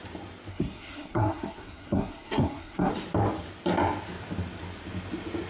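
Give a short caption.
Kitchen knife cutting a block of cheese into cubes on a wooden cutting board: a string of irregular knocks of the blade on the wood.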